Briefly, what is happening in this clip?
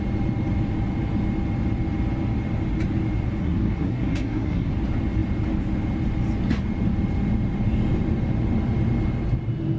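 Jet airliner cabin noise from a Boeing 777-300ER: a steady low rumble with faint steady whines.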